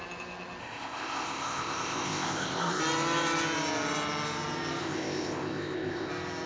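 Several Avicraft Panic model biplanes' .46 to .55-size nitro glow engines buzzing overhead at different pitches. The pitch rises and then falls as one plane sweeps past, loudest about three seconds in.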